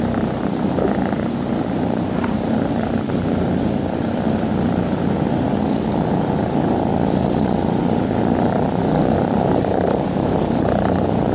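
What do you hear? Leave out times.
Kittens purring steadily at close range.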